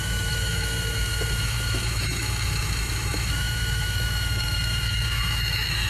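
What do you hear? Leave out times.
Caterpillar 235 hydraulic excavator at work: the diesel engine runs steadily under a high whine that shifts down and back up in pitch several times.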